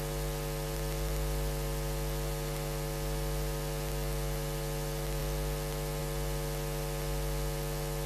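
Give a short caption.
Steady electrical mains hum: a low buzz of several fixed tones over faint hiss.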